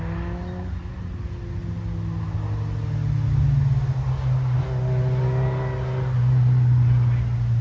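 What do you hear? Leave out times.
Engines of several track cars running on a circuit, the pitch rising and falling as they accelerate and ease off.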